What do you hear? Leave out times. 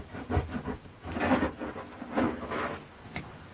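Scraping and rubbing on mahogany planking as cured Sikaflex seam filler is raked and pulled out of the hull seams and the crumbs are brushed away.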